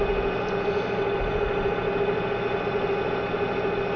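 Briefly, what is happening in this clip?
Metal lathe running steadily under power feed, a steady hum with several even tones, as the tool takes a very light finishing pass along the shaft.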